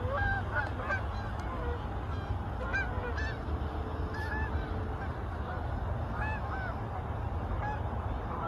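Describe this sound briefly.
A flock of Canada geese honking, many short calls overlapping continuously. A steady low rumble lies underneath.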